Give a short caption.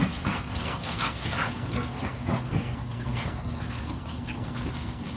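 Dogs play-fighting.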